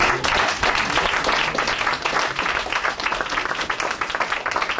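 Audience applauding, a loud, dense clapping that breaks out at the start and holds steady.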